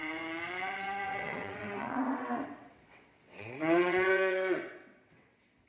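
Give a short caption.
Cattle mooing.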